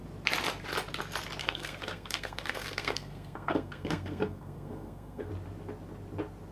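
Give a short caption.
Small clicks and taps of screws and hardware being handled and fitted into a plastic snorkel body.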